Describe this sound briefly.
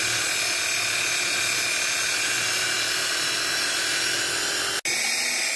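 Hammer blows on a wooden pallet, about a dozen irregular strikes.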